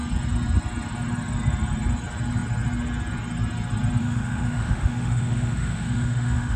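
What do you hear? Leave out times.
A steady low buzzing hum that swells and fades, over an uneven low rumble.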